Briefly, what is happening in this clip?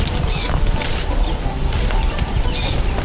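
Soft outdoor ambience.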